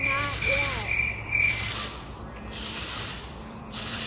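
Insects chirping: a high, pulsed trill that stops about one and a half seconds in, followed by a softer high hiss that comes and goes about once a second.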